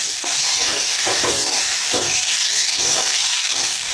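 Chopped tomatoes and onions sizzling in hot oil in a metal kadai, with a wooden spatula stirring and scraping the pan in repeated short strokes.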